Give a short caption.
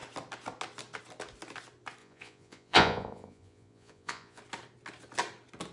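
A deck of tarot cards being shuffled by hand: a quick run of crisp card clicks.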